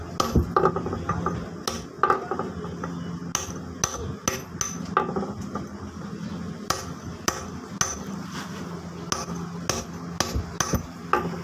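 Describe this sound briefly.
Hammer striking a steel chisel to dress the grooved face of a stone flour-mill millstone. The taps are sharp and repeated, in short runs with brief pauses between.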